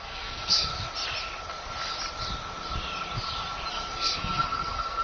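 Small birds chirping on and off, faint, over an irregular low rumble. A steady high whine runs underneath and grows a little louder toward the end.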